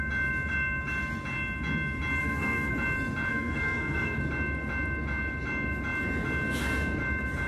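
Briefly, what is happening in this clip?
Level-crossing warning bell ringing steadily as a string of lit passenger and baggage cars of the CP Holiday Train rolls slowly past the crossing, with a low, continuous rumble of the train's wheels on the rails.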